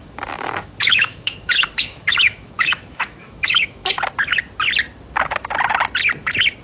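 Pet budgerigar chattering: a quick run of short, high chirps and warbles that starts about half a second in and goes on almost without a break.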